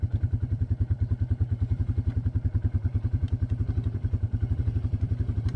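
ATV engine idling steadily, a fast, even putter that holds at one speed.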